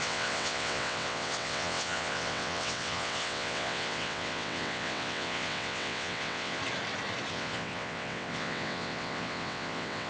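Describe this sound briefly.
Several model trains running at once on a layout.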